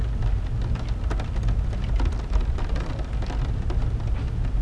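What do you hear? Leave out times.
Heavy rain falling on a car's windshield and body, heard from inside the cabin as a dense patter of separate drop hits over the low, steady rumble of the car driving on a wet road.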